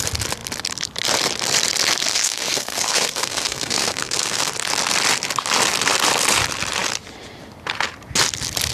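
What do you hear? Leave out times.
Thin plastic food packet crinkling and crackling as it is handled and opened.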